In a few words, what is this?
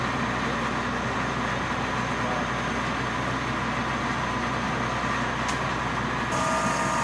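fire engine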